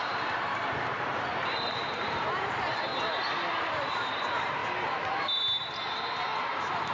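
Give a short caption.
Volleyball gym hall sound: volleyballs being hit and bouncing on the court with sharp, repeated knocks, under steady chatter and calls from players and spectators, all echoing in the large hall.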